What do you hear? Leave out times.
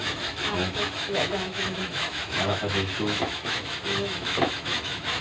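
Rapid, steady back-and-forth scraping strokes of a hand tool worked by hand, kept up without a break.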